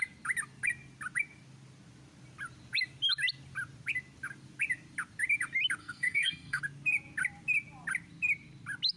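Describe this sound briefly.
Bulbuls chattering in a bird-lure recording that mixes yellow-vented bulbul (trucukan) and ruby-throated bulbul (kutilang emas) calls.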